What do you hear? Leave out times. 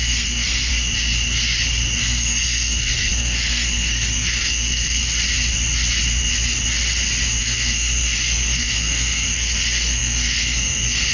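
Chorus of night insects trilling steadily in a fast pulsing rhythm at two high pitches.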